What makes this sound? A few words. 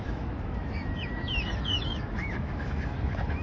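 waterfowl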